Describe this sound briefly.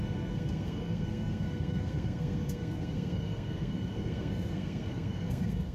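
Inside an airliner cabin over the wing: the jet engines running with a steady whine over a loud low rumble as the plane rolls along the runway.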